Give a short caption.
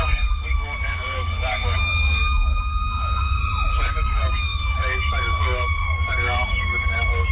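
Fire rescue truck running with its sirens on. One siren's tone holds steady.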